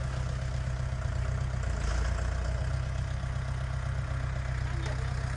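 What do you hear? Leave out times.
Engine of a self-propelled high-clearance boom sprayer running steadily as the machine drives along, its note shifting several times.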